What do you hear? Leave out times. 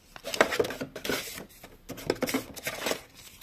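Thin plastic wrapping crinkling and rustling in irregular bursts as it is handled and pulled off a boxed monitor light bar.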